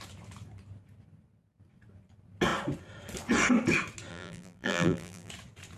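A man coughing several times in quick succession, starting about two and a half seconds in: the cough of a COVID-19 infection with an inflamed throat.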